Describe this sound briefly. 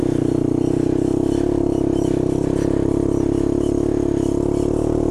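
A 250 ATV engine running under a rider.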